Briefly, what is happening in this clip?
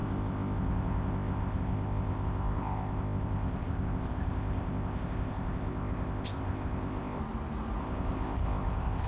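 Interior of a MAN A23 articulated city bus on the move: a steady engine and drivetrain drone with road rumble, and now and then a short rattle from the cabin fittings.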